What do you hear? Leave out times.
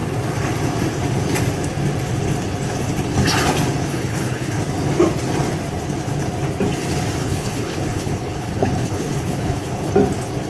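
A pan of biko mixture simmering and bubbling on the stove over a steady hum, with a few faint clicks and taps scattered through.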